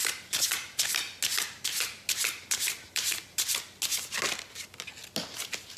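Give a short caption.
A deck of cards shuffled by hand.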